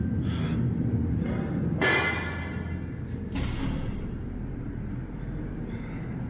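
Steady low hum of air conditioning in a climate-controlled underground room, with a brief squeak about two seconds in, then the rattle of a glass-panelled metal door being pulled open.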